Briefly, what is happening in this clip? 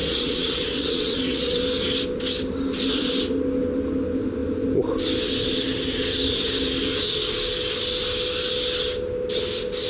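Anest Iwata LPH-80 mini spray gun spraying primer onto a plastic bumper, a steady hiss of atomising air that cuts out briefly several times as the trigger is released between passes. A steady hum runs underneath.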